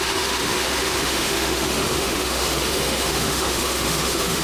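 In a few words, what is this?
optical sorter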